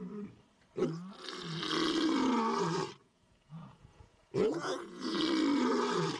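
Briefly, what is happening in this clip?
Tiger roaring over and over.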